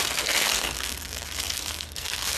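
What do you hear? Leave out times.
Diamond painting kit packaging crinkling as it is handled, in several bursts.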